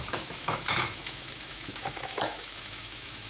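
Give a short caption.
Chopped food sizzling in a frying pan over a gas flame.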